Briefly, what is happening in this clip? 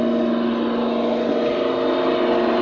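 A model locomotive's DCC sound decoder playing a diesel engine running.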